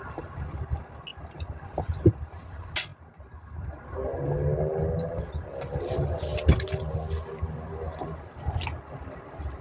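A motorcycle engine passing outside an open window, a steady hum for several seconds from about three and a half seconds in. Over it a metal spoon clinks against a ceramic soup bowl a few times and stirs the broth.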